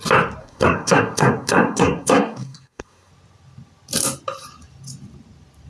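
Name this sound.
knife chopping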